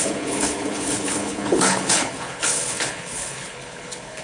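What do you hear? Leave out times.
Kittens scuffling and playing on a tile floor: light knocks and scrabbling.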